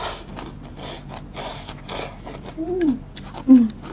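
Rice vermicelli noodles slurped from chopsticks, four quick slurps, then two short falling "mmm" hums of a person savouring the food, the second one the loudest.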